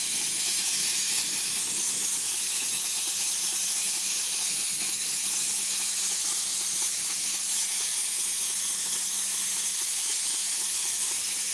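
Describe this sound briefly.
Compressed-air spray gun hissing steadily as it sprays thick stone-chip underbody coating.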